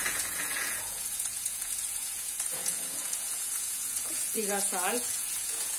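Chopped onions, green chillies and curry leaves sizzling in oil in a kadai, a steady hiss, with a brief scrape or stir in the first second.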